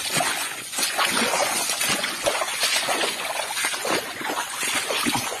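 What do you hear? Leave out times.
Footsteps squelching and splashing through mud and shallow water, at an uneven walking pace, with dead fronds and leaves rustling against legs.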